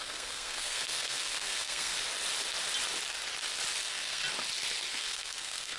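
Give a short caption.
Food frying in hot oil in a pan: a steady sizzle with scattered small crackles and pops.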